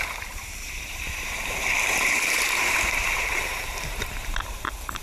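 A mountain bike riding through a shallow stream ford close by, its tyres splashing and swishing through the water, loudest about halfway through, followed by a few sharp clicks near the end.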